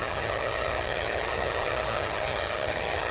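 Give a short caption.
Handheld hair dryer running steadily, a continuous rush of air with a faint motor whine, blowing wet acrylic paint across a canvas.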